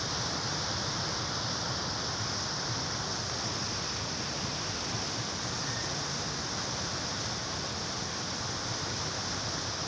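Churning wake and propeller wash of a river launch under way: a steady rush of water that does not change.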